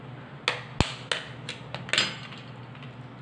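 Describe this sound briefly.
Raw egg being cracked against a plastic bowl.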